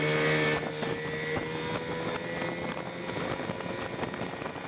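Outboard motor of a small inflatable boat running steadily under way, with wind and water rushing past.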